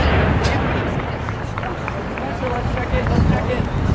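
Distant voices of players and spectators calling across an outdoor soccer field, over a low rumble that fades during the first two seconds.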